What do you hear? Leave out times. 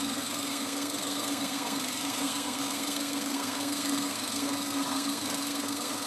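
Small electric corn grinding mill running loud and steady with a low hum, grinding dried corn kernels fed into its hopper.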